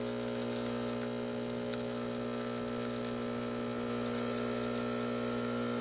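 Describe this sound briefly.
Breville Barista Express's vibratory pump humming steadily as it pushes water through the coffee puck during a double espresso shot. The pump is working against a grind the owner puts at the borderline of choking.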